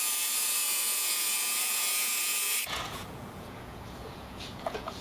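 Electric carving knife running as its blade cuts through seat foam, a steady motor whine that cuts off suddenly about three seconds in. A few light clicks follow near the end.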